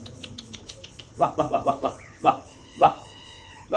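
Kitten mewing several times, the last a long steady mew near the end, as it waits to be bottle-fed. A quick run of soft clicks comes in the first second.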